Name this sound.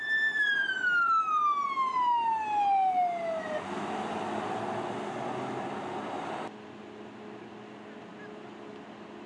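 fire engine siren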